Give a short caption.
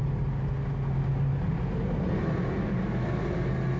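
Muscle-car V8 engines cruising at motorway speed: a steady, loud low drone from the engines and exhausts, heard from inside a car passing through a road tunnel. The sound shifts abruptly several times.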